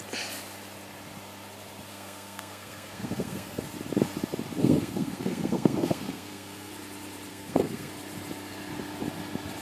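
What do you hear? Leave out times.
Distant farm tractor's diesel engine running steadily under load as it pulls a tillage implement across a stubble field, heard as a low drone whose pitch shifts in the later part as the tractor comes closer. Irregular crackling bursts break in over the drone.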